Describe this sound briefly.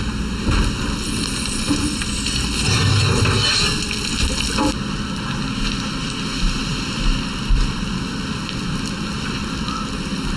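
Oil and juices sizzling faintly in a hot baking dish of stuffed eggplant, over a steady hum, with a few brief knocks.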